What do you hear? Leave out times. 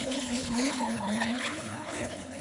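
Drift car doing donuts: the engine revs rise and fall in quick repeated waves under steady throttle blips while the rear tyres squeal and smoke.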